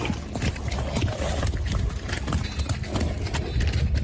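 Hoofbeats of unshod horses moving on soft, rain-wet dirt: a run of irregular dull thuds.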